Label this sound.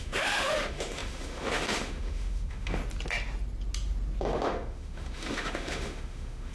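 rustling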